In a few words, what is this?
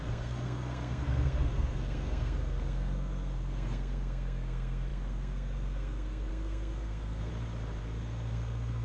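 car engine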